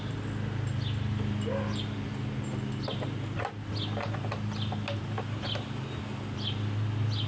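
A steady low hum runs throughout while a bird chirps over and over in short, falling notes. A few sharp plastic clicks come around three to five seconds in, as the air-filter cover is fitted back onto a small mower engine.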